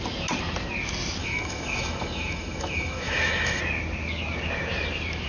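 A single sharp click about half a second in as power is switched on to an old tube radio-phonograph through a 25-watt light-bulb current limiter. After it, only a faint low hum and faint high chirping in the background.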